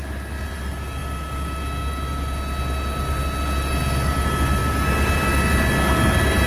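Helicopter engine and rotor running, a deep steady hum with a high whine over it, growing steadily louder.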